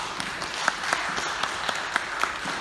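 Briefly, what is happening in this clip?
Audience applauding.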